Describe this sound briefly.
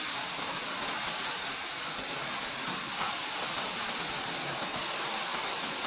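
Steady, even hissing of a spray on the car during washing, with no pauses and no motor tone.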